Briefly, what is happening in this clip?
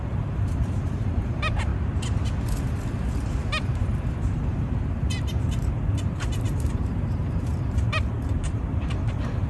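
A family of zebra finches, adults and young, calling with short nasal beeps.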